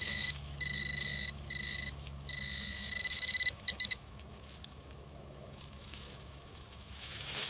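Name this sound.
pinpointer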